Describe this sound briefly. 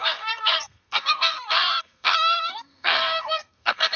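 Injured puppy crying and yelping in distress.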